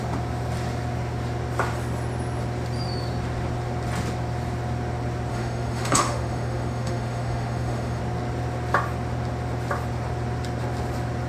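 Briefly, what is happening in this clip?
Chef's knife slicing eggplant and knocking on a wooden cutting board in scattered taps.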